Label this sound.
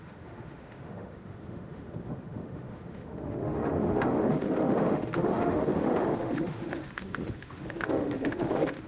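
water splashing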